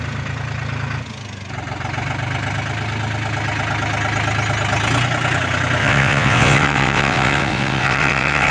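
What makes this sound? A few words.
tractor engine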